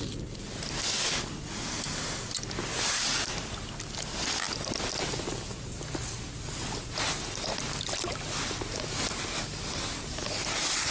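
Rustling and scraping of a landing net and clothing, with scattered sharp clicks, as a just-landed crucian carp is handled and unhooked.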